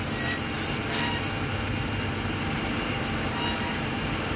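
Kasto Twin A4 automatic band saw running with a steady mechanical noise. A high hiss at the start fades out about one and a half seconds in.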